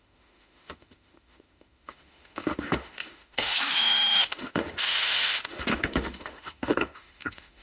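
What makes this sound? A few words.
rotary tool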